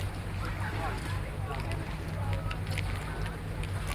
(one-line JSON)
{"title": "Oslo, Bygdoy, Jetty", "date": "2011-06-04 17:33:00", "description": "Norway, Oslo, Jetty, boat, water, binaural", "latitude": "59.90", "longitude": "10.70", "altitude": "3", "timezone": "Europe/Oslo"}